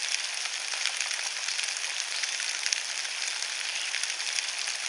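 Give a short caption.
Steady rain falling on a forest floor of fallen leaves: a dense, even patter of many small drop ticks.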